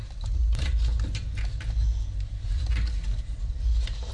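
Light knocks and scrapes of a car's plastic fuel pump assembly being lifted out of the fuel tank opening, over a steady low rumble.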